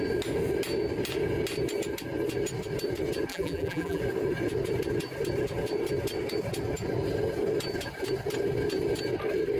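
Hammer blows on a red-hot leaf-spring steel axe head on an anvil, coming in quick series with short metallic rings, over the steady roar of a gas forge burner.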